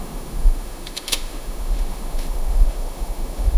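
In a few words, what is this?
rifle handling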